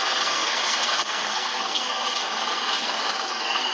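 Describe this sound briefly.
Loud, steady running noise of an Optare Solo bus heard from inside the cabin, a rough mechanical rattle from its engine, which has a fault that makes it noisy.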